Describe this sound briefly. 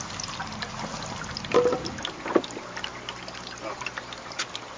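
Shallow stream trickling steadily over rocks.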